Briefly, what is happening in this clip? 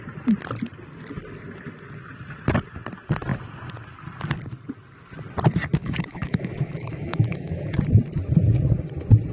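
Muffled underwater sound from a submerged camera: low churning and gurgling water with scattered sharp clicks.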